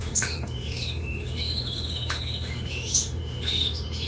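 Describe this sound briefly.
Domestic canaries chirping with many short high calls throughout, over a steady low hum.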